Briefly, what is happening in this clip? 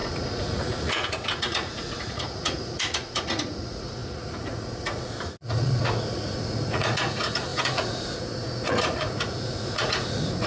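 Hand tools clicking and tapping against metal fittings while a steel brake line is bent and its flare nut tightened, in irregular sharp clicks with a few brief pauses.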